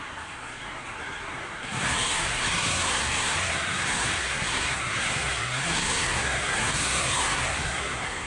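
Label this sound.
motorcycle engine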